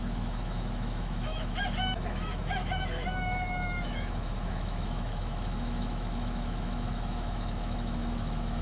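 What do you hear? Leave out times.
John Deere 690D LC excavator's diesel engine running steadily as the boom holds a log in log tongs.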